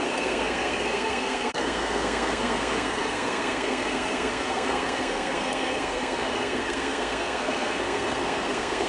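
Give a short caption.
Coal forge running with its air blower on: a steady rush of air and fire with a faint high whine that comes and goes, while a blade heats in the coals.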